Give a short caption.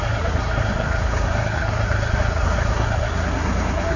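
Excavator's diesel engine running steadily at a constant speed.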